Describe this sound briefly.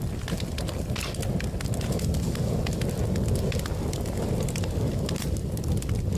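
Wood logs burning in a fireplace: a steady low rush of flames with scattered crackles and a few sharp pops.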